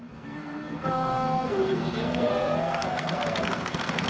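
Engines of a grid of autocross touring cars running at the start line, fading in and jumping louder about a second in, with rapid clicking or crackling in the second half.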